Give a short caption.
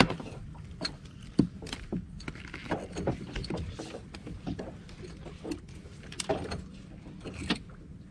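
A small open fishing boat on the sea, with a steady low rumble throughout. Scattered sharp knocks and clicks come from fishing tackle being handled.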